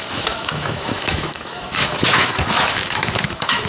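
A string of irregular clicks, taps and rustles: handling noise from a Nerf blaster and a handheld camera carried about while moving.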